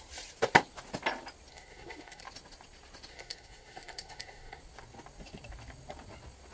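Handling sounds of a power drill being picked up off a wooden workbench and a bit fitted into its chuck by hand: a few sharp knocks about half a second in, the loudest, then scattered light clicks. The drill's motor is not running.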